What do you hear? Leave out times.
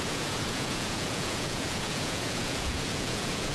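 Steady rushing noise with no tones or rhythm.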